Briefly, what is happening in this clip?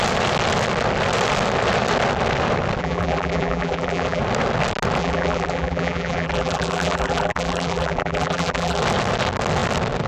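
Electric-locomotive-hauled regional train of double-deck coaches pulling slowly out of a station, a steady rolling noise, with wind buffeting the microphone throughout.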